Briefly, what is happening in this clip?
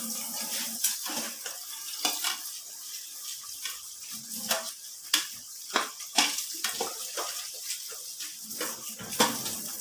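Fish escabeche in soy-sauce broth bubbling at a simmer in an aluminium pan.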